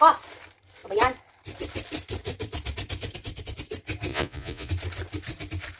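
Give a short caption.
A knife scraping scales off a rainbow trout's skin in a wet sink, in quick repeated strokes.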